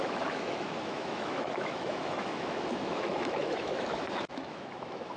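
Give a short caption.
Wind buffeting the microphone over water lapping and sloshing against a plastic kayak hull, in a few stronger gusts, with a few light knocks and clicks.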